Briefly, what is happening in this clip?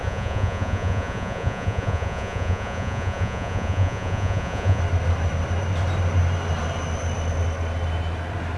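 1990 Mitsubishi passenger lift travelling up, heard from inside the car as a steady low hum.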